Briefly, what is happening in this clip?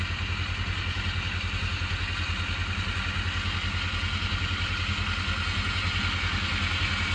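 John Deere 2020 tractor's diesel engine running steadily under load while it pulls a haybine cutting hay, with a faint clatter of the cutting machinery.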